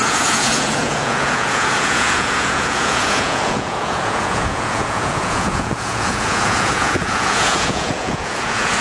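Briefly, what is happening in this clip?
Wind buffeting the microphone over steady outdoor traffic and engine noise, with no distinct single event.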